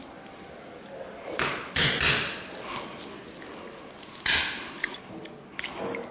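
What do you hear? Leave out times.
Ball peen hammer striking an awl set against a CV boot clamp on an ATV drive axle, driving the clamp loose: about seven sharp strikes at uneven intervals, each ringing briefly.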